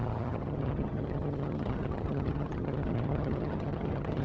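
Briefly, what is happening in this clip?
Car driving along an open road: steady tyre, road and engine noise with wind buffeting the microphone.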